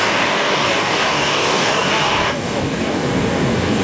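Boeing 737 airliner's jet engines running: a steady roar. About two and a half seconds in it changes to a duller rumble with a faint, thin, steady whine over it.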